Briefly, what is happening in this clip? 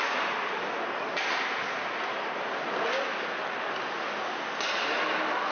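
Ice hockey play in a rink: several sharp clacks of sticks and puck against a steady wash of skate and arena noise.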